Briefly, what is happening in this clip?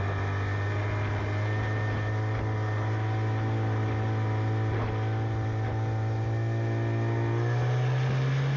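Tohatsu 25 outboard motor running under way at a steady speed.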